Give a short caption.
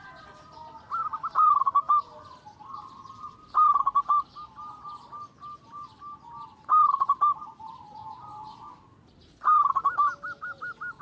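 Zebra dove (perkutut) singing.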